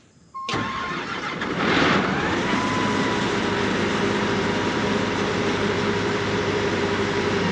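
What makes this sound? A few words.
engine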